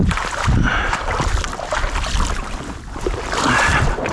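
Rubber boots wading through an ankle-deep creek, water splashing and sloshing with a few heavy steps, with wind buffeting the microphone.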